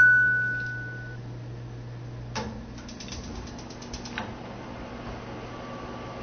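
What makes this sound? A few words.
oven timer knob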